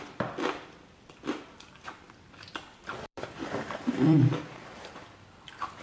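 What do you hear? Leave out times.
Close-miked chewing of a mouthful of chili with melted cheese: irregular wet, smacking mouth sounds.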